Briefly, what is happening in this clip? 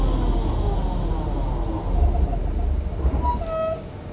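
Frankfurt R-type low-floor tram heard from inside the car: running over the rails with a heavy low rumble.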